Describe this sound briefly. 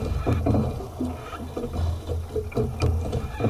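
Single sculling boat under way, rowed with two oars.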